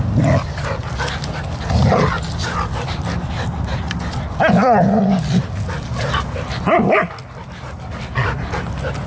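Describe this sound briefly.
Dogs play-fighting, a border collie and a husky, letting out short barks and yips in several bursts.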